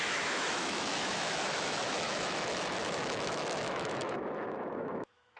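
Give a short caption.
Missile's rocket motor firing at launch.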